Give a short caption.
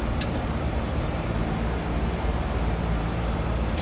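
Wind buffeting the microphone over a steady machine hum, with a few sharp metallic clicks from wrench work on the compressor fittings.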